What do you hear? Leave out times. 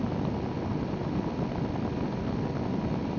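Engine and pusher propeller of a weight-shift microlight trike running steadily in cruise: a constant drone with a faint high whine, mixed with wind rushing past a wing-mounted camera.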